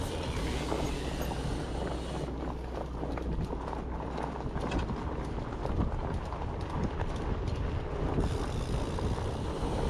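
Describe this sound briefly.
Mountain bike ridden over a rough trail: a continuous rattle and tyre noise.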